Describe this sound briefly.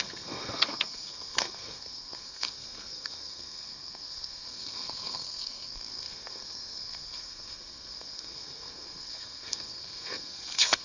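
A steady high-pitched insect chorus.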